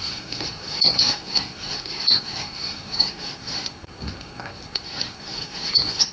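Paint roller squeaking against a board as paint is rolled on, in short irregular high chirps, with a few sharper clicks and a dull knock near the middle.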